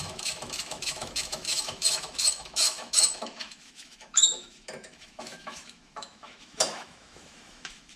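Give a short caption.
Hand socket ratchet clicking rapidly in runs of quick, even clicks as the brake-hose bracket bolt and caliper bolts are loosened.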